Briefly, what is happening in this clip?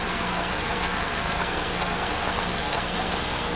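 A few faint, sharp snips of hand pruning shears cutting zucchini stems and leaves, over a steady hum and hiss.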